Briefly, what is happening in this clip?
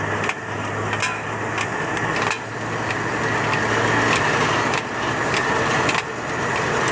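An 18-head isobaric can filler and seaming machine running, with a steady mechanical din and irregular sharp metallic clicks and clanks as aluminium cans pass through the star wheels.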